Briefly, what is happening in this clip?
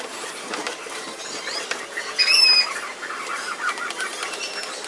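Light scraping and tapping of a small spatula spreading wood filler into the knots of a wooden tabletop.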